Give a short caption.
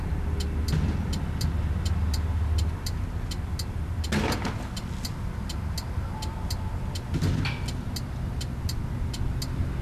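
Steady low rumble of an idling vehicle engine, with a few sharp knocks scattered through it, about five in all.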